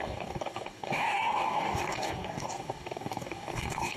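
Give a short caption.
Water sloshing and splashing around an underwater camera as it moves through the water and briefly breaks the surface, with scattered clicks and crackles.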